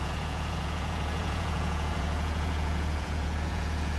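Air-cooled three-cylinder Deutz diesel engine of a 30 kVA generator set running steadily at idle, just after being started. A constant low, even hum.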